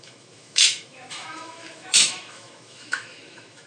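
Two sharp clicks about a second and a half apart, with a fainter one near the end, from makeup containers and tools being handled.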